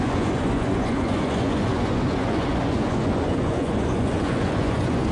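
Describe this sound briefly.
Freight train of autorack cars rolling past close by, its steel wheels running loud and steady on the rails.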